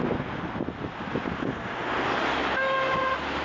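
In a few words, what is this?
car horn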